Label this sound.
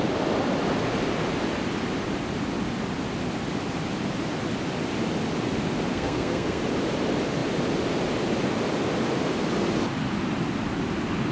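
water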